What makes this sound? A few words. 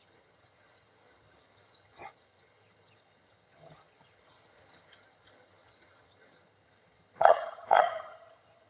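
dog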